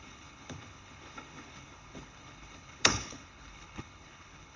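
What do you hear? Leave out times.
Plastic trim tool prying at a Porsche 981 Boxster dashboard trim strip: a few faint clicks.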